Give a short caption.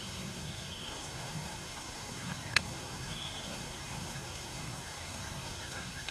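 A wild turkey gobbler gobbling faintly.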